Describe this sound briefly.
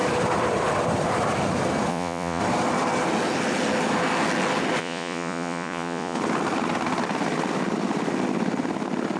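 Military helicopter's turbine engines and rotor running, a loud, steady noise with a faint high whine.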